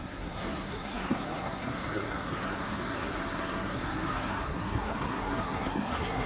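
Steady outdoor noise: a low, uneven rumble of wind buffeting the microphone, with a hiss of water washing on the shore that swells mid-way.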